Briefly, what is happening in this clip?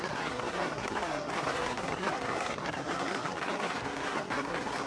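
Steady rush of wind on the microphone over the running noise of a regional passenger train moving at speed, heard from an open carriage window.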